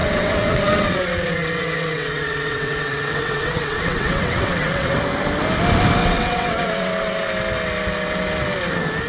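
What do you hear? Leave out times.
3D-printed quadcopter's electric motors and propellers whining in flight, the pitch rising and falling as the throttle changes, with wind buffeting the microphone.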